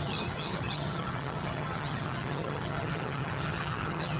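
Band sawmill running, a steady hum under a noisy hiss as the blade cuts through a log. A bird's quick descending chirps come in a short run at the start and again near the end.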